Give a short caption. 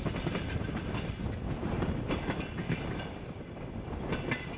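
Soviet-era passenger train carriage running along the track, a steady rumble from the wheels and running gear with irregular clicks and knocks as the wheels pass over rail joints, heard at an open carriage window.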